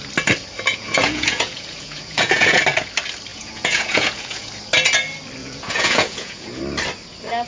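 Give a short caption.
Irregular clinks, knocks and scrapes of metal kitchenware, like a utensil stirring and striking a pot, over a steady high hiss.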